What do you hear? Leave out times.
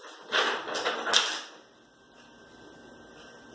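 Ballpoint pen scribbling on a sheet of paper on a desk.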